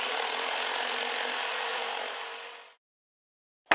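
A saw cutting through a wooden board, a steady sawing noise that fades out about three seconds in.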